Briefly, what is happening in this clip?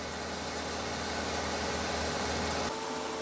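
LUF 60 mist-blowing machine running.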